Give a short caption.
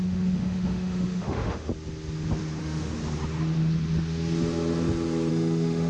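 Outboard motor of a long river canoe running at speed, its steady hum shifting pitch a few times, with water rushing past the hull and wind buffeting the microphone.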